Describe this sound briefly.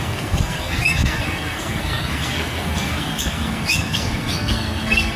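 Many wild birds chirping and calling at once, a busy chorus of short, high chirps over a low rumble of wind or handling noise on the microphone.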